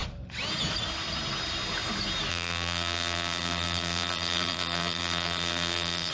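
Cordless drill with a twist bit boring a hole up through a steel push plate and truck frame. It stops briefly just under half a second in, then runs steadily. Its whine dips in pitch about two and a half seconds in as the bit loads up, then settles slightly lower.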